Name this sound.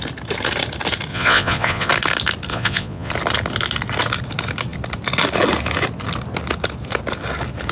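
card pack wrapper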